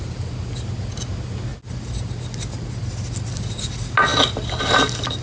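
A hand rubbing and sweeping across a hardwood board strewn with wood shavings: two short scratchy rubs a little past halfway, the first the louder, over a faint steady low hum.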